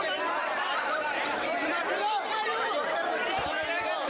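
Several men talking at once: one voice speaking into microphones over the chatter of a crowd pressed around him.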